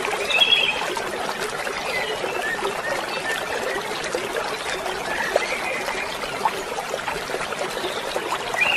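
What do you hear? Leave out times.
Birds chirping over a steady babbling stream.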